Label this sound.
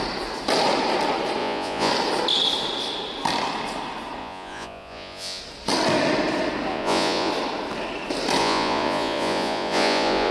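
tennis ball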